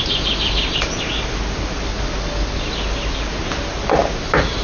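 Two sharp plastic clicks about half a second apart, a small plastic paint pot being set down on a table. Earlier, a faint, high, rapid chirping trill.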